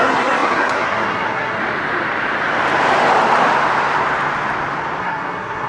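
Boeing 787-9's Rolls-Royce Trent 1000 turbofans running at taxi power as the airliner turns onto the runway, a steady jet hiss that swells to its loudest about three and a half seconds in, then slowly fades.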